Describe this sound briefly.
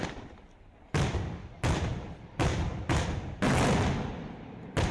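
Daytime fireworks display.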